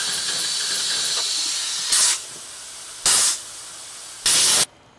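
Compressed air hissing from the air line of a 1:16 scale Heisler model steam locomotive, being test-run on air instead of steam. A steady high hiss is followed by three short, louder blasts about a second apart, and the air cuts off suddenly near the end.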